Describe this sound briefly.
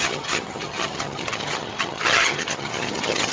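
Rustling, crinkling and scraping of a woven plastic sack and styrofoam food boxes as the boxes are pulled out and handed over, in irregular bursts with small clicks.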